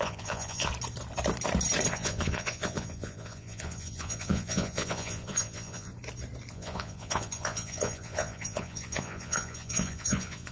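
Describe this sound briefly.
Dog eating meat from a stainless steel bowl: a steady run of irregular wet chewing, smacking and licking sounds.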